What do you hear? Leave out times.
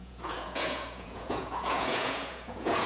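Kitchen clatter: irregular knocks, rattles and rustling of dishes and utensils being handled, a dozen or so separate sounds, over a faint low steady hum.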